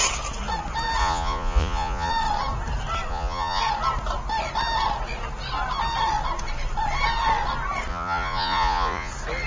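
A large flock of common cranes calling, many trumpeting calls overlapping without pause, with a single sharp click about one and a half seconds in.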